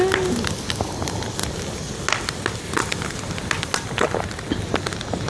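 Wood campfire crackling, with sharp irregular pops, several of them bunched together past the middle.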